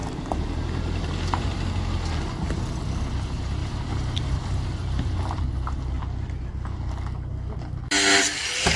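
Peugeot 405 car driving slowly, its engine running with a steady low hum. About eight seconds in, the sound switches abruptly to a louder, even rushing noise.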